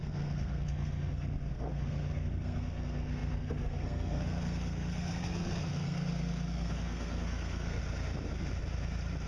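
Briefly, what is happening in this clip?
EMD SW1500 switcher locomotive's 12-cylinder 645 diesel engine running steadily as it rolls past with a train of loaded ballast hoppers, over the rumble of steel wheels on rail.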